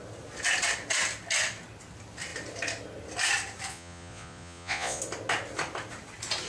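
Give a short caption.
Small plastic supplement bottle and capsules being handled: scattered light clicks and taps.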